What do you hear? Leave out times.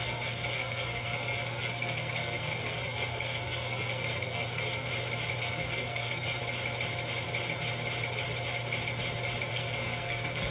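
Steady idling diesel-engine hum from an HO-scale model diesel locomotive standing on the layout.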